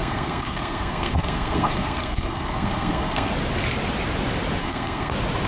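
Handcuff key and its key ring jingling in a series of small metallic clicks and tinkles as the key is brought to a steel handcuff's keyhole. The loudest click comes about two seconds in, and a single click comes near the end.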